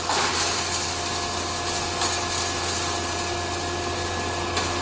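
Electric wood sawdust machine running: a steady hum and whine from its large motor and spinning blade rotor, with a few short crackles.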